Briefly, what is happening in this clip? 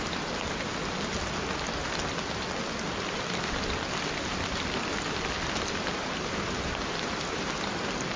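Steady rain falling, with scattered drop ticks.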